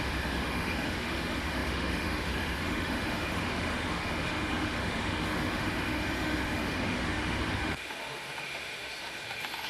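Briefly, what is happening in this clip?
BNSF diesel freight locomotive passing close by, its engine a steady low rumble.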